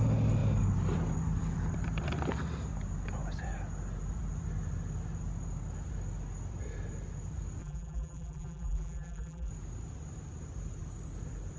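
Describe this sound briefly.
Crickets and other night insects chirping steadily at a high pitch.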